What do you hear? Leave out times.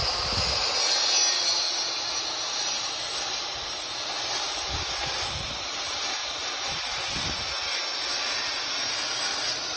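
Electric miter saw running continuously as it cuts through a thick wooden post.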